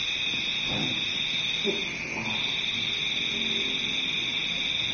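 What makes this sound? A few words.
buzzing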